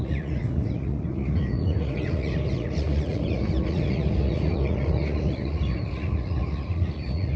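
Small birds chirping in many short, high calls throughout, over a steady low rumble.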